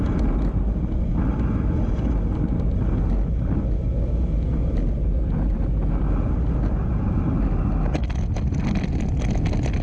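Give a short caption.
Wind buffeting the microphone of a handlebar-mounted action camera on a road bike moving at speed: a loud, steady low rumble.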